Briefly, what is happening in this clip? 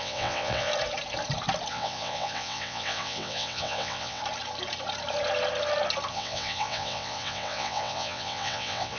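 Water pouring and splashing steadily through a copper kinetic fountain sculpture into its basin, under a faint low hum.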